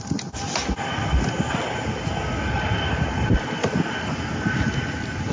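Sharp knocks as a thrown hatchet strikes a wooden stump target: one right at the start and another just under a second in, with a few lighter knocks later as it is worked loose. Under them runs a steady rumbling outdoor background.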